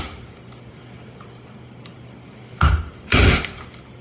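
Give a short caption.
Number one leather round hole punch being struck to drive it through a belt strap.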